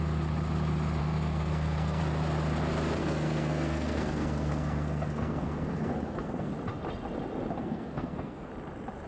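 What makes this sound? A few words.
diesel locomotive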